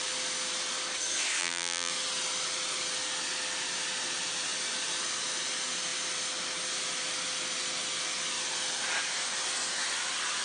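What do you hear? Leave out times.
Vacuum cleaner running steadily with a constant motor whine, used to suck the dust off a dusty old machine, with a few faint knocks.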